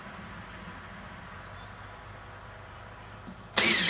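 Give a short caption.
Cordless screw gun backing screws out of a wooden frame.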